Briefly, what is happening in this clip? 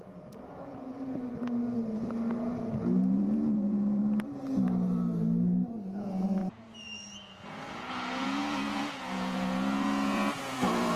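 Honda Civic rally car's four-cylinder engine revving hard through a series of gear changes.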